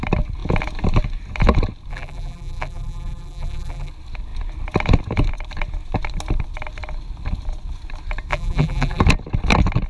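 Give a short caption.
Mountain bike ridden over a bumpy dirt trail, heard from a camera riding on the bike or rider: wind rumbling on the microphone, with frequent knocks and rattles as the bike goes over bumps.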